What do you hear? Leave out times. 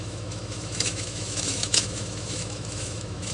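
Plastic packaging and bubble wrap crinkling and crackling as kitchen tools are unwrapped by hand.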